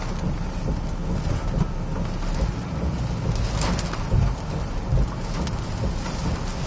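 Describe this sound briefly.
Hurricane wind and heavy rain: a steady rush of noise with a low rumble beneath it and scattered sharp taps throughout.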